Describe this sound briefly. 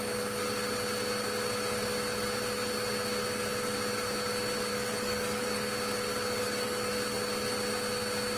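Vacuum cleaner running steadily: a loud, even rushing noise with a steady whine on top.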